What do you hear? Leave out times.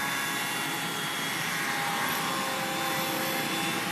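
Quadcopter hovering in position hold, its four Peak 2212 brushless motors and propellers giving a steady whine. Several tones drift slightly in pitch as the motors adjust their speed to hold position.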